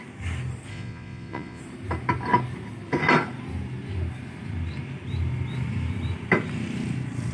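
Scattered sharp metal clinks and knocks of tools and parts being handled on a motor scooter's rear wheel, the loudest a little past three seconds in, over a low uneven rumble.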